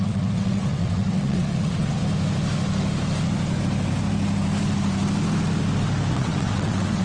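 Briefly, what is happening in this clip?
Toyota Hilux pickups driving slowly through a flooded ford. Their engines run steadily under the rush of water pushed aside by the wheels.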